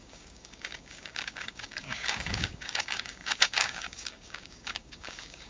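Plastic 8x8x8 Rubik's cube being turned by gloved hands: a faint run of quick clicks and scrapes as its layers rotate, busiest in the middle.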